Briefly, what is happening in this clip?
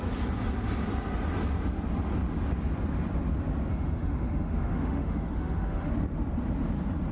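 Boeing 757 airliner's twin jet engines at takeoff thrust.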